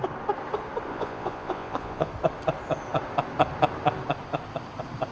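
A man laughing: a long run of short rhythmic "ha" pulses, about four a second, building to the loudest around three and a half seconds in and then tailing off.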